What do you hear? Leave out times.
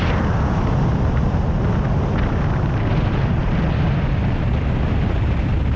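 A motorcycle running at cruising speed with wind rushing over the microphone, a steady low drone throughout.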